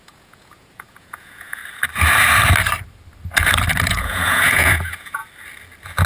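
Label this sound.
camera handling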